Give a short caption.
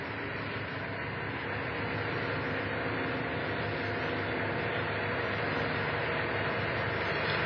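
Oshkosh snowplow truck under way, heard from inside the cab: a steady engine drone with road noise that gradually grows louder.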